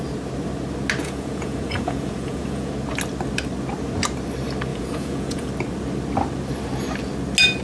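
Soft, wet chewing and lip-smacking of someone eating a thawed frozen ripe persimmon, with scattered light clicks. About seven and a half seconds in comes the loudest sound, a sharp clink of a metal spoon against the ceramic bowl with a brief ring.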